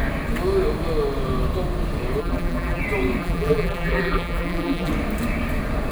Touqianzhuang Station - Island platform
in the Touqianzhuang Station platform, Sony PCM D50 + Soundman OKM II